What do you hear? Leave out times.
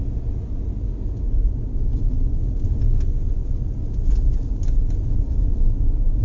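Steady low rumble, with a few faint clicks or knocks scattered through it.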